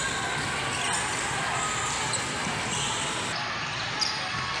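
Live basketball game sounds on a hardwood court: a ball bouncing and short sneaker squeaks over a steady din of the hall.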